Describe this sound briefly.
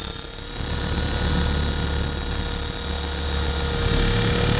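Radio-controlled Hughes 300 model helicopter in flight, heard from on board: its motor and rotor make a loud, steady high whine.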